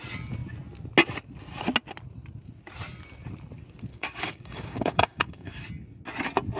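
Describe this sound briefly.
Long-handled shovel digging into stony soil.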